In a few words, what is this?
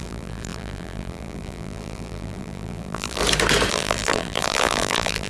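plastic sheet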